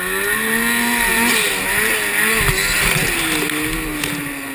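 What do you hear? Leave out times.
Mountain snowmobile engine revving hard and easing off again and again as the sled ploughs through deep powder.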